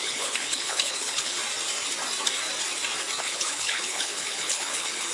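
Steady rush of a small waterfall splashing into a rocky pool, with faint scattered ticks.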